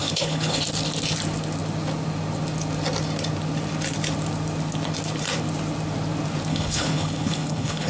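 A kitchen knife slicing raw nutria meat away from the hip and thigh bone: quiet wet squishing and tearing, with a few scattered light clicks from the blade, over a steady low hum.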